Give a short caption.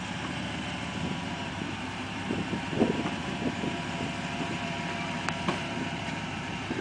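Pickup truck engine idling with a few short revs.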